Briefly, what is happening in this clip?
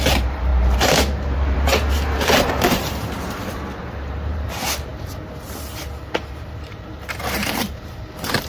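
A large cardboard shipping box being cut and pulled open by hand: irregular knocks, scrapes and rustling of cardboard.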